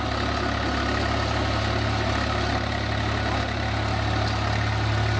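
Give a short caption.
Diesel farm tractor engine running at steady low revs while towing a trailer loaded with soil, a deep even hum.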